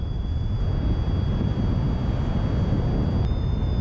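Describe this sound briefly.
Wind rushing over the microphone during paraglider flight, a steady low rumble with a louder gust in the first moment.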